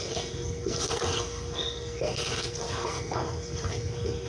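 Spoon stirring thick chocolate cake batter in a stainless steel bowl: faint scraping and soft irregular taps against the bowl, with a sharper knock at the very start.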